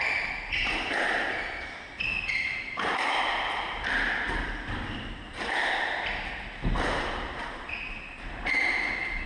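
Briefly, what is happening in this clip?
Squash rally.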